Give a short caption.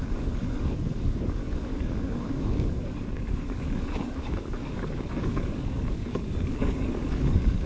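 Wind rumbling on a handlebar-mounted action camera's microphone, mixed with tyre and trail noise from a mountain bike riding dirt singletrack.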